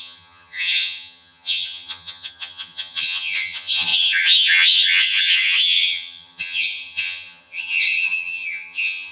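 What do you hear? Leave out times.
Javan myna chattering.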